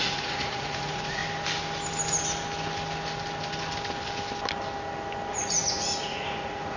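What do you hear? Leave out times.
A small wild bird gives short, high, falling chirps, several times in clusters, over a faint steady hum.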